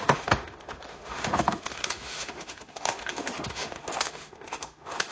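Packaging of soft plastic fishing worms crinkling and rustling as it is handled and the worms are pulled out, with scattered sharp clicks and taps.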